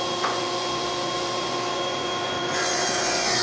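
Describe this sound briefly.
SawStop table saw running steadily.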